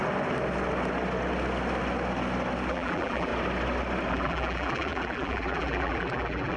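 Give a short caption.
Westland EH101 Merlin HM1 helicopter flying low overhead: its three turboshaft engines and five-blade main rotor run steadily.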